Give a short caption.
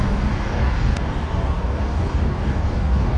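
Road traffic, with a steady low engine rumble from passing vehicles.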